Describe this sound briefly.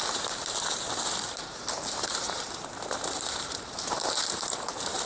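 Dry reed and tall grass stems rustling and crackling as someone pushes through them on foot, with many small snaps of brittle stems.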